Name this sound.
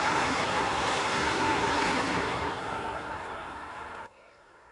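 diesel locomotive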